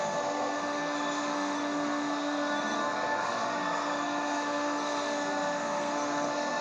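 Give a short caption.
Carpet-cleaning wet vacuum (extractor) running steadily with a whining motor hum and a suction hiss as its hand upholstery tool is drawn over a pile prayer rug. The main note drops out briefly a couple of times.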